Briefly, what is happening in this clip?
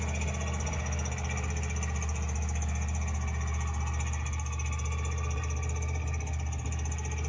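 1968 Jeep Gladiator's AMC 327 V8 idling steadily, with its ignition timing set too far advanced at 15° before top dead centre.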